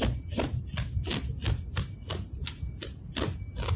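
Crickets and other insects chirring steadily, faint, with regular soft clicks about three times a second.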